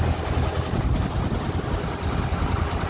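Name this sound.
truck engine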